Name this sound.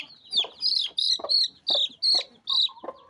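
chicken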